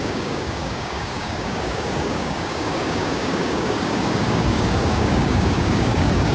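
Floodwater rushing through the open sluice gates of the Koshi barrage: a steady rushing noise that grows gradually louder.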